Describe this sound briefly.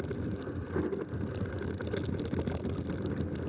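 Mountain bike descending a rocky dirt trail: steady wind rush on the microphone and tyre and frame rattle over loose stones, with sharp knocks as the wheels hit rocks.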